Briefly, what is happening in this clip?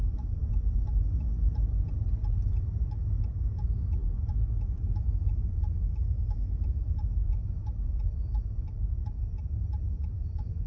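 Steady low rumble of a car rolling slowly, heard from inside the cabin, with a light, even ticking running over it.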